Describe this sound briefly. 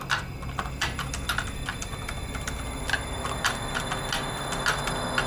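Typing on a laptop keyboard: irregular key clicks, in short runs with pauses between, over a faint low steady hum.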